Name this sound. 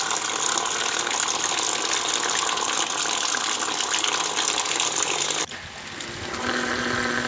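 water pump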